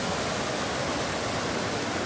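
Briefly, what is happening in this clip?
River water rushing down cascades between rock ledges. It is a steady noise of falling water that grows gradually louder as the cascade comes nearer.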